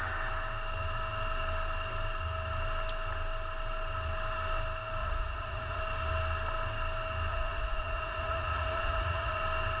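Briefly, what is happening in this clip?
F-16 cockpit noise with the jet on the ground: a steady whine of several held tones over a low engine rumble, unchanging in loudness throughout.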